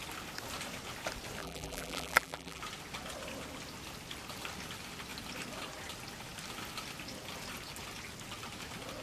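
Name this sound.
cat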